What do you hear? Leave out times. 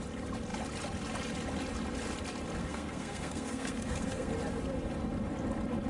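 Engine of a small motor launch running steadily under way, with a steady hum over the rush of wind on the microphone and water.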